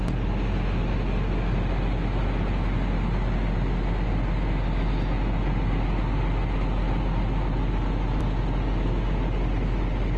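Steady, even drone of a ship's machinery, with a deep hum underneath.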